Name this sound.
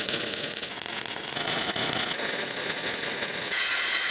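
shop tools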